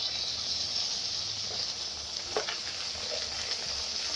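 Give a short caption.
Spinach pooris deep-frying in hot oil, a steady sizzle.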